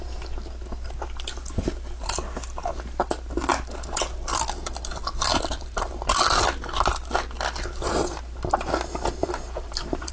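Close-miked biting and chewing of crispy fried chicken drumsticks: irregular crunches and chewing, with a few louder crunches near the middle.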